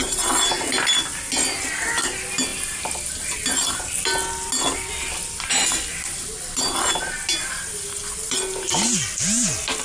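Steel ladle scraping and clinking against a metal kadai while cashew nuts are stirred as they fry. Irregular strokes, some with a short metallic ring, over a faint sizzle.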